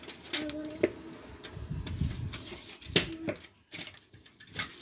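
Hello Kitty kick scooter clattering on hard pavement during a 180 spin attempt: a run of sharp knocks and metallic clinks from the deck and wheels, with a low rolling rumble of the wheels around two seconds in.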